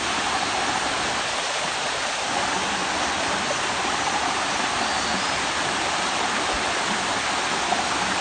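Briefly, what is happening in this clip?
A rocky forest stream running, a steady, even rush of water.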